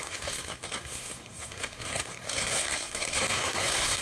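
Thin plastic mailer bag crinkling as it is handled and pulled open, louder in the second half.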